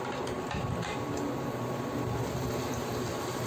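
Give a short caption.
A wooden spatula knocks against a cutting board and stainless steel pot as chopped onion is scraped into sizzling oil and garlic.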